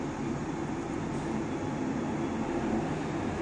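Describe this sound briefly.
Road traffic on a multi-lane road: a steady wash of passing cars that grows slowly louder.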